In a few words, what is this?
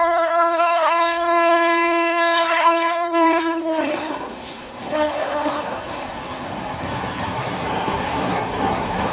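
passing train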